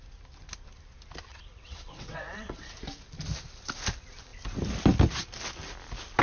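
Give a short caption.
A loose wooden board being handled and put down: scattered knocks and a sharp click.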